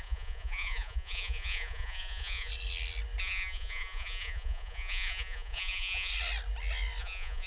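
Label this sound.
birds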